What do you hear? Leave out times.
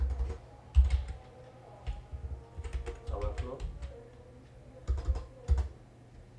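Computer keyboard typing in short bursts of keystrokes, separated by brief pauses.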